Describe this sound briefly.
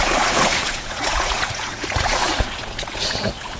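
Lake water splashing and sloshing as a wading angler swishes and dips a fishing mat through the shallows.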